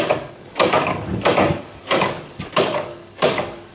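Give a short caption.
Synchronome electromechanical bell sequencer stepping at a sped-up rate.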